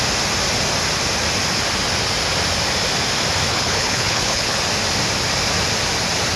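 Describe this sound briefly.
Steady, even hiss that never changes and has no distinct events in it.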